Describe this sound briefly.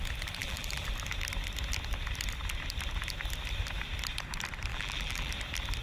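Heavy rain crackling as dense drops on the camera and the river surface. For the first two-thirds this sits over the low rumble and rush of a bass boat running at speed, which cuts off abruptly, leaving only the rain.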